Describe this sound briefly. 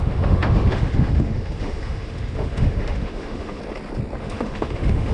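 Wind buffeting the action camera's microphone over the rumble and rattle of an electric mountain bike riding a rough dirt singletrack, with tyres on loose stones and the bike jolting over bumps.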